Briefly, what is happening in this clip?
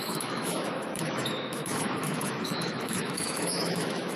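Basketball game play: the ball bouncing repeatedly on the court floor, with many short high sneaker squeaks scattered through and players' voices in the background.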